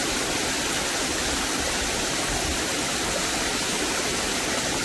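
Steady rushing of a stream: an even wash of water noise with no distinct events.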